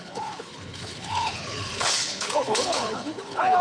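A single sharp strike about two seconds in as plate-armoured behourd fighters engage, followed by a few lighter knocks, over scattered voices, with a shout of "Allez" near the end.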